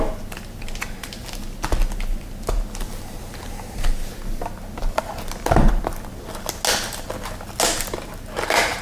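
Topps Gold Label card pack wrappers crinkling and tearing open, with cards being handled and tapped together. It is a soft, irregular rustle with several sharper crackles in the second half.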